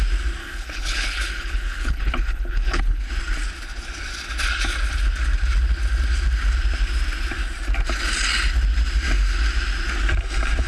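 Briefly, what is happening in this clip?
Snowboard sliding and scraping over packed snow, with a steady low rumble of wind on the pole-mounted camera's microphone and a few sharp clicks.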